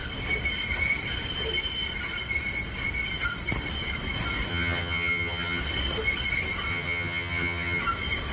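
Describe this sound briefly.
Subway train wheels squealing against the rails: a loud, steady, high screech of several tones that wavers slightly.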